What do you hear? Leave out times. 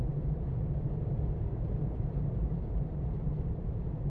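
2022 Mazda MX-5 Miata's 2.0-litre four-cylinder engine running under way, mixed with tyre and wind noise, heard from inside the cabin.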